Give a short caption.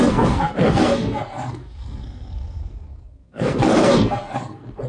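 Lion roaring, the MGM logo roar.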